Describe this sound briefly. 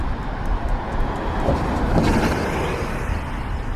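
City street traffic: a steady rush of passing cars.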